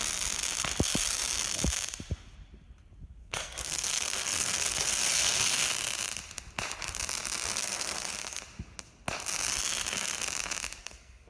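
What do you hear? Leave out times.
Fireworks going off.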